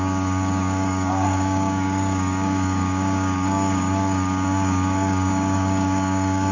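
Small two-stroke engine of a BG328 brush cutter running at a steady speed with the throttle held. It runs stable now that the bent, worn carburettor jet needle has been straightened and raised.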